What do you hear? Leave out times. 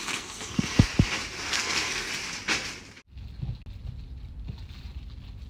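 Plastic bag and cellophane wrappers crinkling and rustling as wrapped sweets are handled.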